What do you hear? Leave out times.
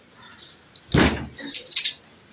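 An Indian ringneck parakeet moving about on a woven straw mat close by: scattered taps, clicks and scratches.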